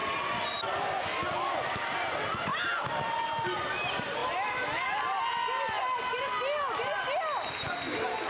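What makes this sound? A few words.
basketball game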